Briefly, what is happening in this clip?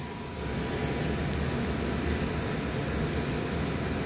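Steady whir of fans and moving air in an aircraft cockpit, with a faint steady tone.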